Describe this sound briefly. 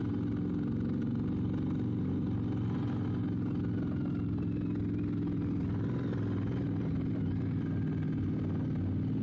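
Royal Enfield 650 parallel-twin motorcycle engine running under way, heard from the rider's seat.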